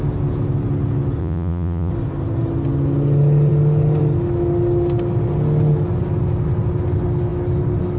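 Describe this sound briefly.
Engine and road noise inside the cabin of a tuned VW Golf 6 GTI at motorway speed.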